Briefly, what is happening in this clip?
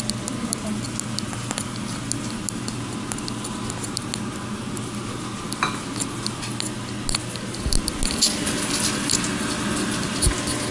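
Leftover rice being stirred and turned in a stainless steel pan.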